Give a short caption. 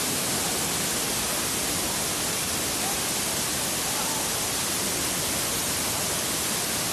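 Tall waterfall plunging into its pool: a loud, steady, unbroken rush of falling water.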